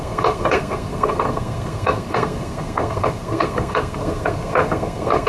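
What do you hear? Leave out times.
Irregular sharp metallic clicks and taps of hand tools and bolt hardware being worked while fitting a mobility scooter's front bumper to its frame.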